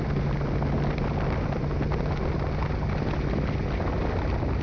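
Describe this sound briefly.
Motorcycle engine running under way, with wind rushing over the microphone.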